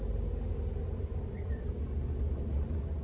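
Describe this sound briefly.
Scania OmniCity CN230UD double-decker bus under way, heard from inside on the upper deck: a steady, loud low rumble of engine and road.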